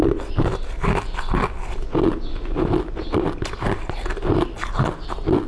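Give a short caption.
A person biting and chewing frozen coloured ice cubes.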